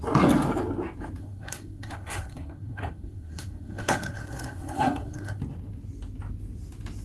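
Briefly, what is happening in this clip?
Workbench handling noises.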